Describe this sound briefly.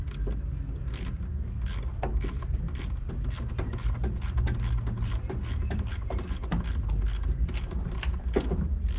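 Socket ratchet clicking as a 10 mm bolt on the radiator cooling fan assembly is turned out, the clicks coming in quick irregular runs over a steady low hum.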